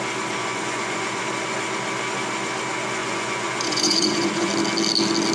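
Metal lathe running steadily. About four seconds in, a tool bit is brought against the spinning shaft and rubs with a steady high-pitched tone, not cutting: the factory-hardened steel is too hard for the bit.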